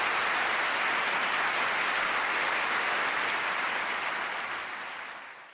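Audience applauding, fading out over the last couple of seconds into silence.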